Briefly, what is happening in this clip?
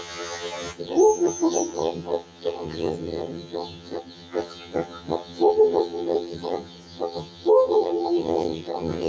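Domestic chickens clucking.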